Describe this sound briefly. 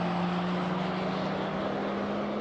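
BMW cars driving past at speed on a race track, one after another. Their engine notes step and glide up and down in pitch as they rev and shift.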